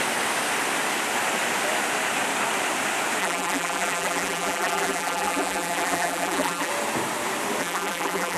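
Artificial waterfalls pouring over rock into a pool: a steady rush of falling water, with a short click near the end.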